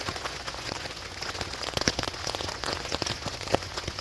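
Rain falling on a tent, heard from inside: a steady faint hiss with scattered sharp taps of drops striking the fabric.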